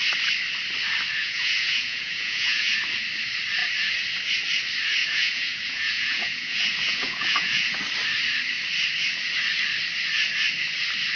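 Raccoons eating peanuts off a wooden table, with scattered soft crunches and clicks of chewing and paws on the boards. A steady, high, faintly fluttering chorus of night insects runs under them and is the loudest sound.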